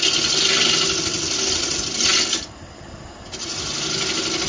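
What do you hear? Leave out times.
Wood lathe running with a white pine bowl blank while a turning chisel cuts the spinning wood in five passes, the steady hum of the lathe between them.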